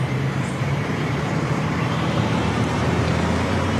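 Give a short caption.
Diesel engine of a double-decker bus running as the bus drives along the road, with a steady low engine note under road noise.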